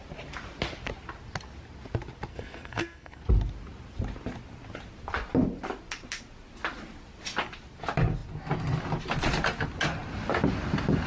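Sharp knocks and clicks with a few heavy door-like thuds, over a steady rush of hurricane wind and rain that grows louder from about seven and a half seconds in.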